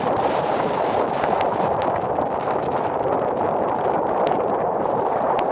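Storm-force wind of about 90–100 km/h buffeting the microphone in a blizzard: a loud, steady rushing noise with no letup.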